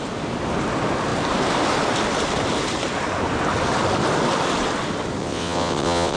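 Small ocean waves breaking and washing up onto a sandy beach, a steady rush of surf that swells to its loudest about two thirds of the way through.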